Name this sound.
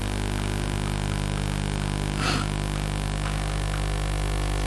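mains hum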